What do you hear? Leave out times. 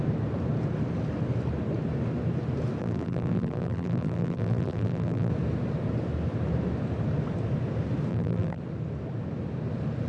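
Steady low rumble of the self-unloading lake freighter Algoma Niagara passing: engine drone mixed with the rush of water along its hull, with some wind on the microphone.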